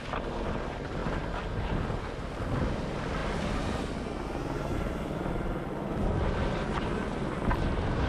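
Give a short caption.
Small FPV drone's electric motors and propellers running and buzzing as it flies, recorded from the camera on the drone itself.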